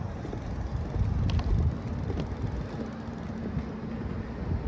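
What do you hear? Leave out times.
City street traffic: a steady wash of passing cars, with a few brief knocks.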